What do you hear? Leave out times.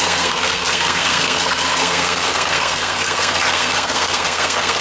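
A 496 cubic-inch big-block Chevrolet V8 with a solid roller cam, running on an engine dyno and idling steadily.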